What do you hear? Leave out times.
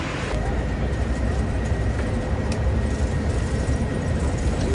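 Steady road traffic noise.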